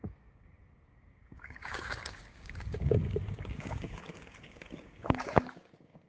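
Splashing and sloshing in shallow, muddy rice-paddy water, starting about one and a half seconds in, with a short sharp sound near the end.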